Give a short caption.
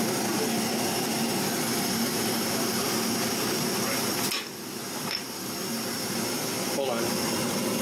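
Sharp metallic clicks as fingers work the metal ring and insert at the opening of a microwave reactor's sample cavity.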